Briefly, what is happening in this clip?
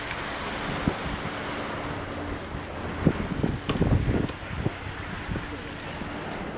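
Wind buffeting the microphone over water noise from a small fishing boat under way, with a faint steady motor hum and scattered knocks.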